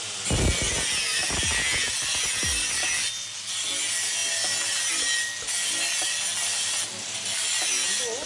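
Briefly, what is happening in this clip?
Angle grinder disc grinding into a pipe's weld bead to cut out a back-bead root concavity defect before re-welding. It grinds in repeated passes, dropping off briefly several times as the disc is lifted from the pipe.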